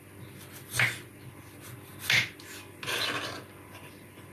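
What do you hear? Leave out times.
Kitchen knife slicing a radish on a wooden chopping board: a series of irregular sharp taps of the blade on the board.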